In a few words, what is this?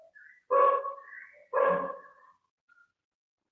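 dog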